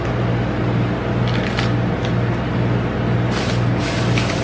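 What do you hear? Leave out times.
Plastic wrappers of Galaxy Minis chocolate bars crinkling and rustling on a metal ice cream roll pan as gloved hands spread them out.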